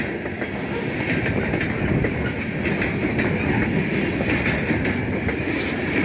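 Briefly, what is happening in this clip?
Loaded covered hopper cars of a freight grain train rolling past at steady speed: continuous rumble of steel wheels on rail with frequent knocks as the wheels cross rail joints.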